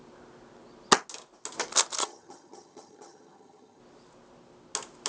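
Airsoft guns firing: one sharp crack about half a second in, a quick run of snapping shots a moment later, and two more shots near the end.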